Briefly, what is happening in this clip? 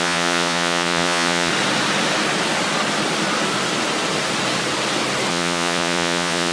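FlowRider surf simulator: a thin sheet of pumped water rushing steadily over the ride surface, an unbroken hiss-like rush at a constant level.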